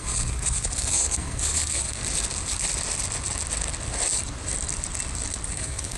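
Close rustling and crackling with many small clicks, over a steady low rumble; the crackles are busiest through the first two-thirds, with the strongest a little past halfway.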